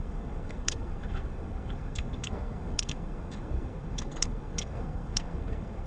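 Small sharp mechanical clicks from the control knob of a QRP Labs QMX+ transceiver as it is turned and pressed to scroll through the radio's menu settings, about a dozen clicks at an uneven pace over a steady low background noise.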